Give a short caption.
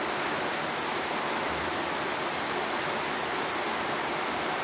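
Steady rain falling, an even hiss that holds at one level throughout.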